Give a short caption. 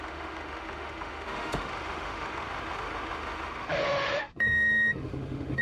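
Mini tractor's engine starting with a few short bursts.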